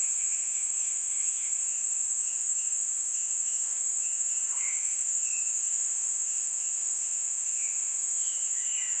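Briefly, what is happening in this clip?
Insects droning: one steady, high-pitched tone without a break.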